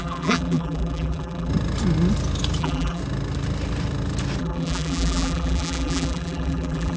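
Steady low hum of a car engine idling, heard inside the cabin. Two short loud voice sounds come just after the start, and a brighter hiss comes in about four and a half seconds in.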